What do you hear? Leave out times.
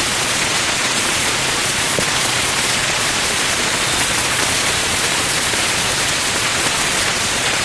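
Steady rain falling and pattering on a wet surface, with a few sharper single drop hits standing out.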